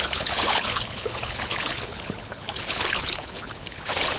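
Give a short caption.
Wind buffeting the microphone in gusts over the steady rush of river water.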